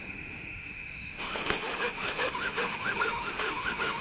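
Round baitcasting reel being cranked to wind in line, its gears whirring in a steady rhythm of about three turns a second that starts about one and a half seconds in.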